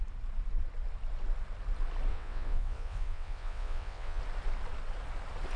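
Small waves washing in over sand at the water's edge, the rush swelling about one and a half seconds in and again near the end, over a heavy, gusting wind rumble on the microphone.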